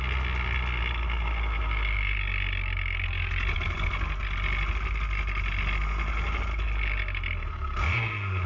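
TM K10B two-stroke kart engine running at low speed, with a steady low drone. About seven and a half seconds in, its pitch rises and falls a few times in short revs.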